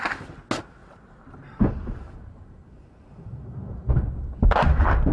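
Heavy explosion thuds, as from shelling: a sharp crack about half a second in, a dull low thud about one and a half seconds in, and a louder pair of heavy thuds near the end, each trailing into a rumble.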